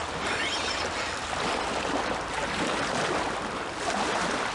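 Shallow water sloshing and small waves lapping at a sandy shoreline, a steady wash with a few faint splashes.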